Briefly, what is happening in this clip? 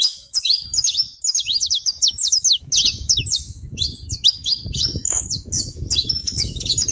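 Saffron finches singing and chirping: a dense, near-continuous run of quick high chirps, with a low rumble coming and going at times.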